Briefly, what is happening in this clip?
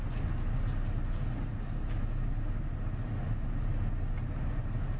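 A loud, steady low rumble of background noise, with a few faint ticks over it.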